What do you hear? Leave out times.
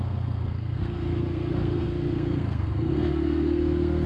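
Dirt bike engine running at road speed, heard from the rider's seat.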